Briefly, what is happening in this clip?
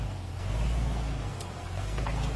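Lifted Jeep Grand Cherokee's engine running at low revs as it crawls over rocks on a trail.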